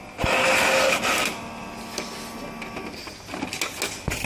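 Epson EcoTank inkjet printer printing a nozzle check page. A loud burst of paper feed and print-head travel starts about half a second in and lasts about a second, then quieter running follows. A run of clicks and knocks comes near the end as the page is fed out.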